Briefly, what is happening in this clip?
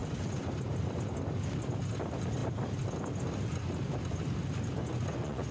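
Diesel locomotive running under way, heard from the cab: a steady low engine drone mixed with rail and wind noise.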